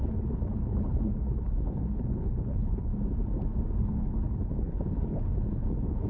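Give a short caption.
Steady road noise from inside a moving car: tyres rolling on a concrete road and the engine at cruising speed, a constant low rumble with a faint steady hum.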